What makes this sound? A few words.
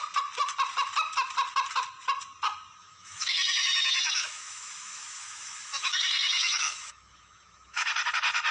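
animals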